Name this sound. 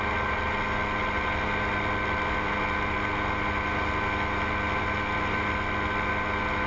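ultralight aircraft engine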